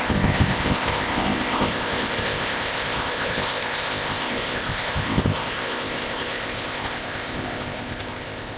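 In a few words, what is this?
fire engine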